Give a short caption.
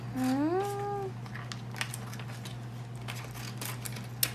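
Small scissors cutting paper: many quick, uneven snips one after another, over a steady low hum.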